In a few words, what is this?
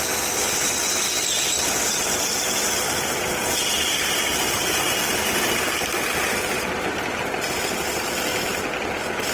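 wood lathe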